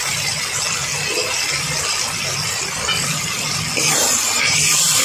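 Spice masala frying down in oil in a pan: a steady sizzle that grows louder and brighter about four seconds in.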